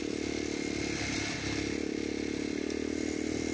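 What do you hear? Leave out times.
Motorcycle engine running steadily, its note holding at a fairly even pitch with small changes.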